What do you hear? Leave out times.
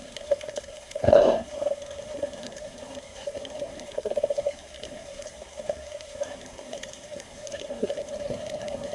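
Muffled water noise picked up by an underwater camera in its housing.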